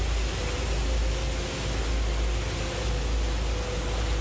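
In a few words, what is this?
boat engine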